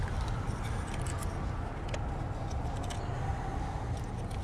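Light, irregular metallic clicks and clinks of hand tools working on a diesel injector's hold-down bolt and bracket, over a steady low rumble.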